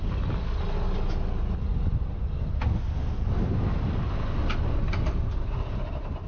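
Wind buffeting the microphone as a steady low rumble, with a few sharp knocks and clicks as a cockpit seat locker lid is lifted open, the loudest near the end.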